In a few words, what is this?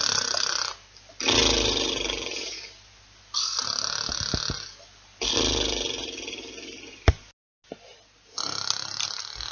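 snoring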